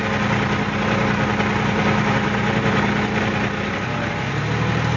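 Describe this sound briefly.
Sonalika DI-50 RX tractor's diesel engine running steadily while the tractor is driven, heard from the driver's seat.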